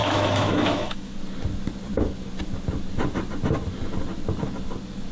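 A metal spoon stirring thick, sticky flaxseed urbech in a ceramic bowl: wet squelching strokes with irregular clicks and scrapes of the spoon against the bowl. This is preceded by a brief loud rush of noise with a low hum that cuts off about half a second in.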